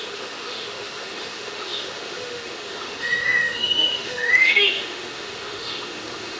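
Small songbirds calling: short high call notes repeated throughout, with a brief run of louder clear whistles, one of them rising, about halfway through, over a steady background hiss.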